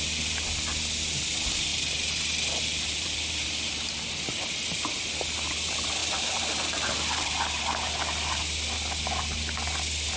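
Steady high outdoor hiss, with scattered light clicks and scrapes in the second half as a bowfishing arrow on its line is reeled back in and dragged over the muddy creek bank.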